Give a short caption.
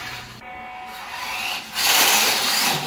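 WPL D12 RC kei truck's electric motor and gears whining under throttle, with the tyres scrubbing on a hardwood floor as it drifts and spins.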